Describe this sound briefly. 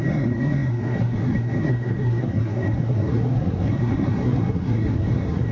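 Airbus A330-200's jet engines spooling up to takeoff power, heard from inside the cabin.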